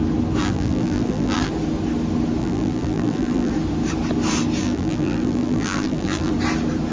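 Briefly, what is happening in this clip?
Soft rubbing and a few brief scuffs as hands roll up a strip of layered pancake dough on a wooden board, over a steady low hum.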